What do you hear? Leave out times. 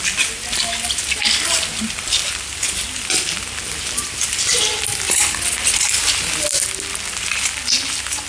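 Irregular crackling with scattered sharp clicks, a few louder than the rest.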